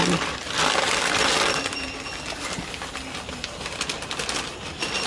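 Rustling and crinkling of a large white sheet as it is lifted, held up and handled, loudest from about a half to two seconds in.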